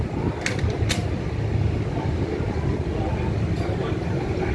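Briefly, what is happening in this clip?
Steady low rumble of road traffic mixed with faint distant voices.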